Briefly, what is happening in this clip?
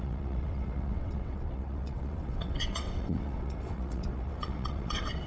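Knife and fork clinking and ticking against a china plate: scattered light ticks.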